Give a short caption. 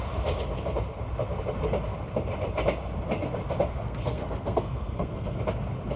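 ICF passenger coach running along the track: a steady rumble with the wheels clattering over rail joints in a dense run of clicks.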